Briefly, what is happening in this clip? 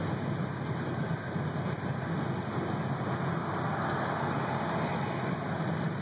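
Steady road noise inside a car driving on a wet highway in heavy rain: tyres on the wet road and rain on the car blend into one continuous hiss.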